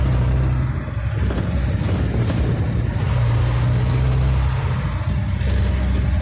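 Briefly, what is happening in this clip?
Jeepney engine running while driving, heard from inside the cab: a loud low drone that swells and eases a little with the throttle.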